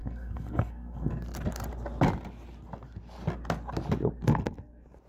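Handling noise from the recording camera being set down and moved about: scattered knocks, clicks and rustles, with one sharp knock nearly two and a half seconds in.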